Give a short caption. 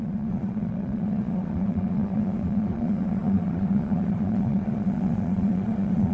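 Arc welder tack-welding steel nuts onto a steel frame: four short bursts of crackling arc.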